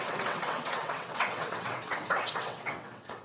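A room full of acoustic guitars being tapped together, many small taps merging into a dense, rain-like pattering that stops suddenly near the end.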